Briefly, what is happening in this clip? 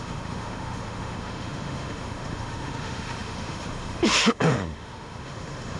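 Honda 30 hp four-stroke outboard motor running steadily at trolling speed.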